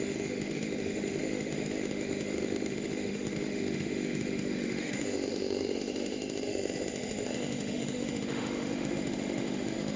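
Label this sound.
chainsaw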